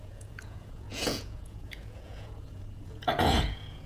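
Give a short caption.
Close-up mouth and throat noises from a person tasting food and drink.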